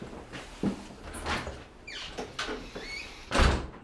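A door being opened and shut: a few clicks and rubbing scrapes, then a heavy thud near the end as it closes.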